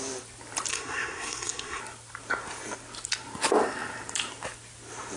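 Cooked turkey meat being torn apart by hand and dropped onto flatbreads: faint soft tearing and rustling with scattered small clicks, and one sharper knock a little before four seconds in.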